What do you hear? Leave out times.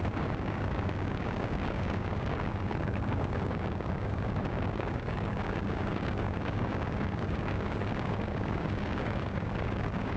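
DJI Phantom 2 quadcopter's electric motors and propellers running steadily in flight: a constant low hum, with wind noise on the microphone.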